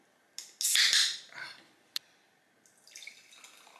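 Ring-pull can of fizzy orange soda cracked open: a click, then a loud hiss of escaping gas, then a single sharp click a second later. Near the end the soda starts pouring into a glass.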